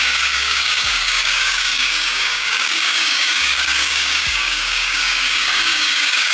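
Battery-powered toy bullet train running steadily around its plastic track: the whirring of its small electric motor and gears.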